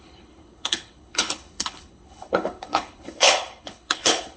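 Butter spitting and popping as it melts in a hot nonstick skillet beside reheating chorizo: irregular sharp pops and crackles, a few each second from about a second in.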